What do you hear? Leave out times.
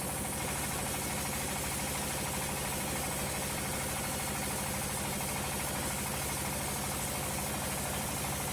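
Large sawmill band saw cutting through a teak slab.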